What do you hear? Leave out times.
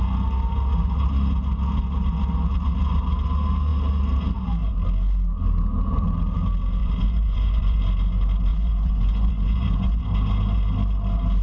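Go-kart engine running at speed on a track, its pitch rising and falling as the kart accelerates and slows. A heavy, steady rumble comes through the camera mounted low on the kart.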